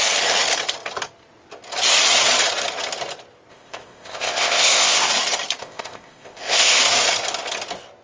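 Lace carriage of a Brother KH970 knitting machine pushed along the metal needle bed four times, each pass a rattling slide of about a second and a half, with short pauses between passes.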